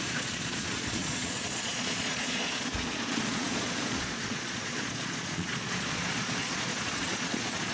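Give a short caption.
Plarail Advance battery toy trains and an N-gauge model train running on their tracks.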